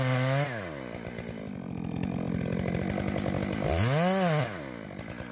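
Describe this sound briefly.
Chainsaw cutting into a large tree trunk, making the back cut of a felling cut above a face notch.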